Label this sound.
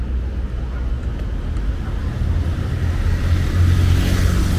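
road traffic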